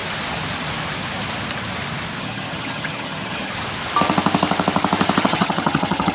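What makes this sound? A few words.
boat engine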